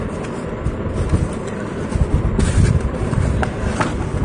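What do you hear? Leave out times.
Hands opening a small cardboard box: tape picked and peeled off and cardboard scraping and rustling as the flaps are opened, with scattered small clicks.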